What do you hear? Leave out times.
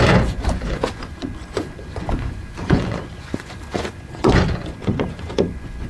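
Rooftop tent on a pickup's canopy being opened by hand: a series of knocks, clunks and clicks from its frame and fittings.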